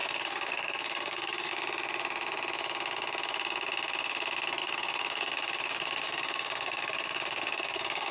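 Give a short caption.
Film projector running behind silent home-movie footage: a steady mechanical whirr with hiss and a few faint clicks.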